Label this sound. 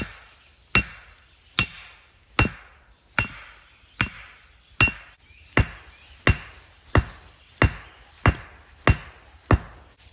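hatchet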